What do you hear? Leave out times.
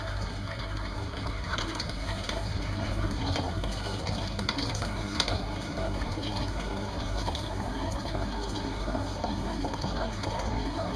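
Aquarium aeration: water bubbling and trickling with small scattered pops, over a steady low hum.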